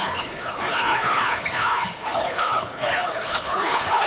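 Basketball game on a hardwood gym floor: sneakers squeak in short rising and falling chirps, a ball bounces a few times, and voices carry in the echoing gym.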